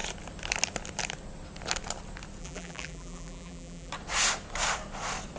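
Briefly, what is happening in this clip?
Small sweets being handled and set into a divided platter: scattered light clicks of candies against the dish, with bursts of wrapper crinkling and tearing.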